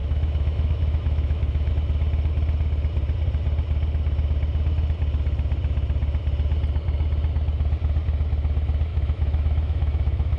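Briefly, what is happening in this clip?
Harley-Davidson V-twin motorcycle engine idling steadily, just started.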